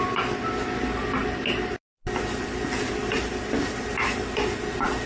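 Wooden spatula knocking and scraping against a non-stick frying pan while stirring minced garlic in oil: irregular sharp taps, some ringing briefly, over a steady background hum. The sound cuts out for a moment about halfway through.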